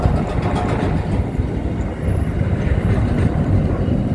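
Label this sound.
freight train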